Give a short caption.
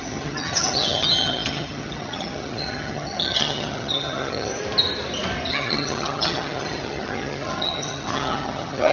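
Basketball dribbled on a hardwood gym floor, bouncing now and then, over the chatter of spectators in a large, echoing gym.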